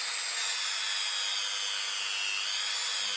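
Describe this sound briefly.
Dremel rotary tool running at high speed with a cloth polishing tip and polishing cream, polishing corrosion out of a brake caliper's piston bore.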